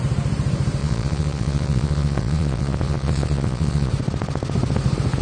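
Yamaha Lexi scooter engine idling steadily, with a run of light clicks about halfway through.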